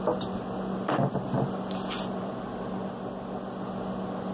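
Dice clicking a few times, the loudest about a second in, over a steady low hum.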